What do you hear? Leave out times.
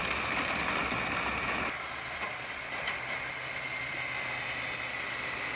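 A tractor pulling a manure spreader across a field, its engine and spreading beaters giving a steady running noise with a few faint clicks.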